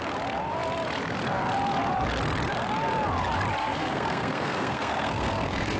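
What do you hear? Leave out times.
Dense layered sound collage: a steady low drone like a propeller aircraft, with garbled voices and wavering tones over it, switching abruptly several times.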